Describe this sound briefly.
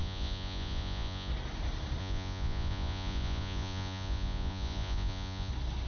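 City street traffic with a diesel city bus running close by.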